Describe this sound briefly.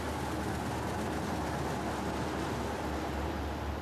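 Heavy diesel dump trucks driving past one after another on a wet road.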